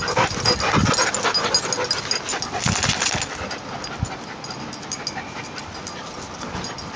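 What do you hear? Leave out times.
A boxer and a Norwegian Elkhound–Keeshond puppy play-wrestling.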